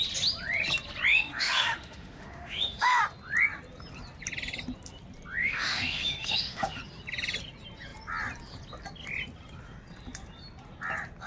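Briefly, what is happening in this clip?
A flock of house crows cawing.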